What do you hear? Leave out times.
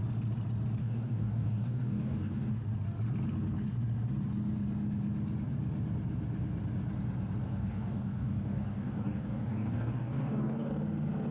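1969 Dodge Charger's V8 engine and exhaust running at low revs with a deep, steady note.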